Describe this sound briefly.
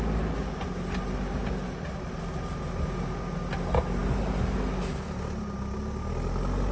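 JCB backhoe loader's diesel engine working under load as the front bucket pushes earth and rock, its pitch rising and falling.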